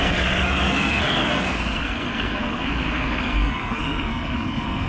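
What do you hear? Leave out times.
Road traffic on a city street.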